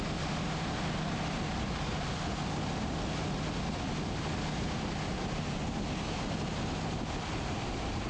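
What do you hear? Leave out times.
KTM 790 Duke's parallel-twin engine running at a steady cruise, under heavy wind and road noise on a helmet-mounted microphone.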